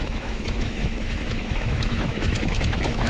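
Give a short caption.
Mountain bike descending a dirt-and-rock singletrack: tyres rolling and crunching over the trail, with frequent quick rattles and knocks from the bike over rocks and roots, under a constant rumble of wind on the microphone.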